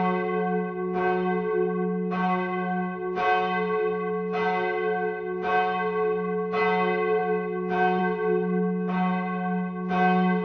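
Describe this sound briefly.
Church bells of the Martinskirche ringing, swung in the tower.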